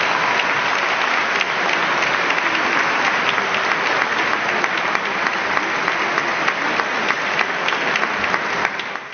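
Congregation applauding: steady clapping from many hands that fades out just after eight and a half seconds in.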